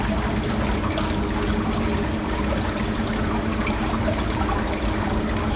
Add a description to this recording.
the city, the country & me: may 28, 2008